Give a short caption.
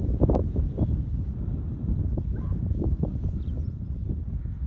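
Wind buffeting the microphone.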